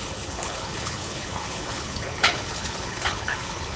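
Goats and sheep feeding on cut grass at a trough, heard as a low steady rumble with a few sharp clicks or knocks, the loudest right at the start and another about two and a half seconds in.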